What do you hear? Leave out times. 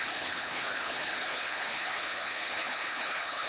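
Peterson WPF swing-blade sawmill running: the saw head's engine at working speed and its circular blade cutting along a timber beam, a steady, unbroken noise.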